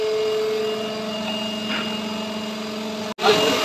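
Steady hum of running machinery, with several constant tones. It drops out for an instant a little over three seconds in, then comes back louder and rougher.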